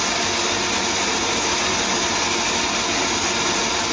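Stand mixer motor running steadily at speed, its wire whisk beating egg whites into meringue in a stainless steel bowl.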